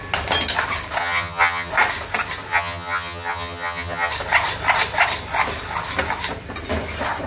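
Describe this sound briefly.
A metal slotted spatula scraping and clinking against a metal kadai as a thick chana dal and jaggery filling is stirred and turned over the flame.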